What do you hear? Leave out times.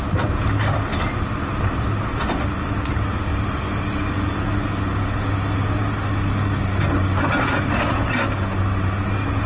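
Komatsu PC300 excavator's diesel engine running steadily under load while its bucket crushes quartzite blocks. Sharp cracks and knocks of breaking stone and bucket striking rock come at irregular intervals, a dozen or so.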